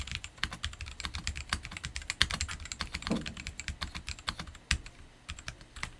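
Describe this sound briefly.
Continuous touch-typing on an FL Esports Q75 gasket-mount mechanical keyboard with stock, factory-lubed JWK T1 tactile switches, a polycarbonate plate and DSA-profile PBT keycaps: a steady stream of keystroke clacks, with a couple of brief pauses.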